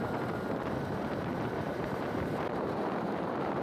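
Steady wind buffeting the microphone of a camera carried on a moving motorbike, with the rush of the ride and road underneath.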